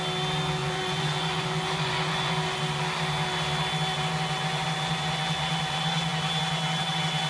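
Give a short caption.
Multirotor quadcopter's electric motors and propellers hovering.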